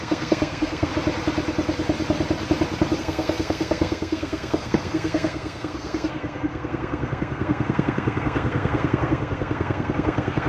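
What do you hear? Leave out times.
Single-cylinder stationary diesel engine running steadily under load, driving a circular saw blade that rips coconut-trunk planks on a mobile sawmill.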